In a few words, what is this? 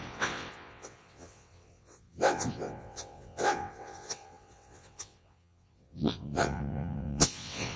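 air rifle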